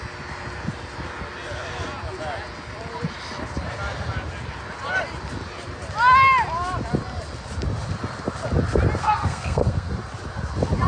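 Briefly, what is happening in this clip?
Players' shouts carrying across an open field.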